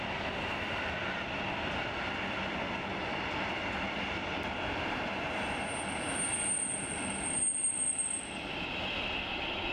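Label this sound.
freight train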